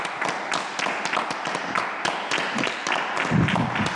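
Two people clapping their hands, a sharp clap about every quarter second throughout. A voice is faintly heard briefly near the end.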